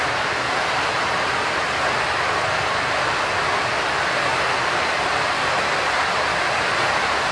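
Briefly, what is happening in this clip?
OO gauge model train, a Hornby Class 50 locomotive hauling a long rake of coaches, running along the track with a steady rushing rumble of wheels on rails. The noise grows slightly louder.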